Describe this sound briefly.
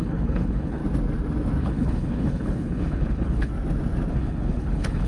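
Loud, steady road and tyre rumble inside a Honda del Sol's cabin as the car is towed behind a pickup truck on a strap.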